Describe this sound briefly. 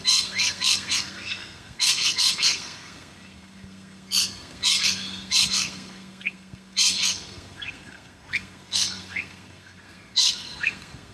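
Birds chirping: quick series of high notes repeated in bursts, with short pauses between them.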